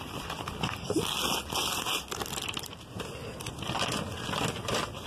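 Glossy paper catalogue pages rustling and crinkling as they are handled and turned, in irregular short rustles.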